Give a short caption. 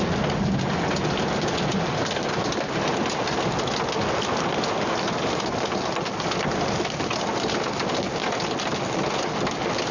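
Heavy rain mixed with small hail pelting pavement and wet ground: a dense, steady hiss flecked with many sharp little ticks of hailstones striking.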